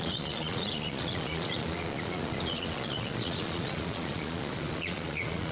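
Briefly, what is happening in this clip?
Rural scrubland ambience: a steady high-pitched insect drone over a low rumble.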